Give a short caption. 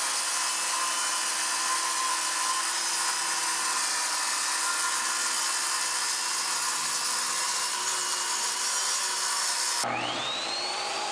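Circular saw on a guide rail cutting through a 5/8-inch wooden tabletop.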